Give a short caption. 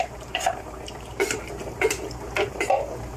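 Beans being scraped out of a tin can into a metal cooking pot with a wooden spoon: scattered knocks and clinks of the spoon against the tin and the pot.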